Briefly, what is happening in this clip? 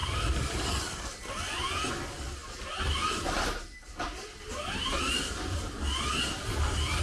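Kyosho Mini-Z radio-controlled car running laps.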